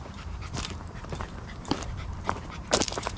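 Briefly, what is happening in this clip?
A cocker spaniel panting in the heat, with a few faint short ticks scattered through.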